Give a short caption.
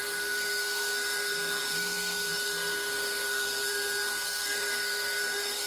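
Compact wood router running steadily on a homemade CNC machine as it cuts a piece of maple, a high motor whine over the cutting.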